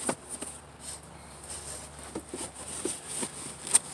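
Gear being handled and shifted in a vehicle's cargo area: scattered light knocks and rustles, with one sharp click about four seconds in.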